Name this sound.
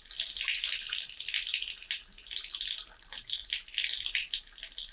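water tap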